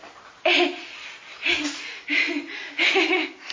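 A woman laughing in several short bursts, close to the microphone.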